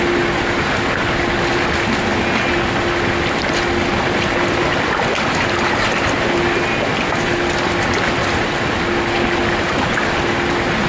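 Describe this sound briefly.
Steady rush of water with a steady, even hum, as of a water pump draining the pond, with a few faint clicks and splashes now and then.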